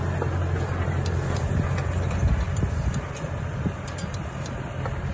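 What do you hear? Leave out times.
Tractor engine running steadily at slow working speed, pulling a vegetable transplanter over bare soil, with scattered light mechanical ticks.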